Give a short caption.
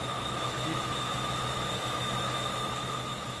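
Steady whine and hum of machinery running in a CNC machine shop.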